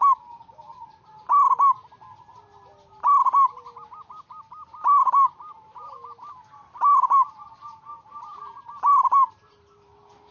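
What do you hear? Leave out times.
Zebra dove (perkutut) cooing.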